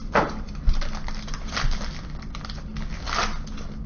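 Foil trading-card pack wrapper crinkling and tearing as it is handled and opened by hand, in several short irregular crackles.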